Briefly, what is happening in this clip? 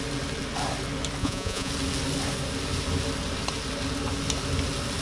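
Mi goreng noodles sizzling in a hot pan over a gas burner as they are stir-fried with a wooden spatula, with scattered knocks of the spatula on the pan.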